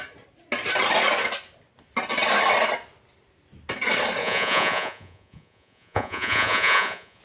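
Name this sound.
scraper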